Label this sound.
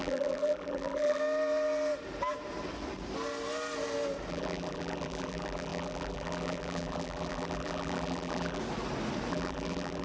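steam train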